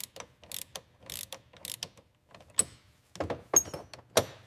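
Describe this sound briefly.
Ratchet wrench clicking in uneven runs as a fitting on a pedal assembly is tightened.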